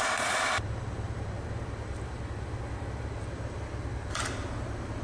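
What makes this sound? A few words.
hammer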